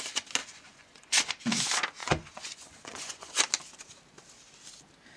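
Paper envelope being opened and its contents of small cards slid out by hand, rustling and crinkling in several short bursts, with a soft knock a little after two seconds in.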